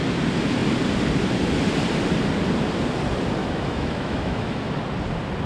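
Ocean surf rushing in a steady, even wash of noise.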